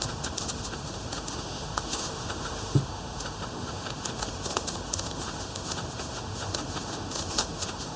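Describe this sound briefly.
Guinea pig chewing timothy hay close up, a fast irregular run of small crunching clicks as it works a strand in.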